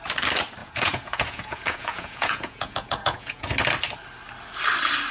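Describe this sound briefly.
A run of clicks, taps and clatter as an orange juice jug, its cap and a bag of greens powder are handled over a glass tumbler.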